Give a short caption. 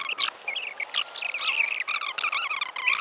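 A dense chorus of high chirping and chattering animal calls.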